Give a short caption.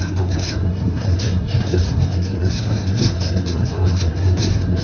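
Tram running along street track: a steady low rumble and hum with frequent light clicks and rattles.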